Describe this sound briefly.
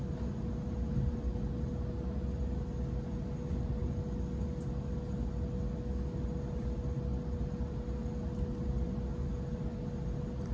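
Cabin sound of a Waratah A-set double-deck electric train under way: a steady running rumble with a constant hum held at one pitch.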